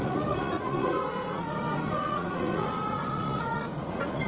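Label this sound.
bus horn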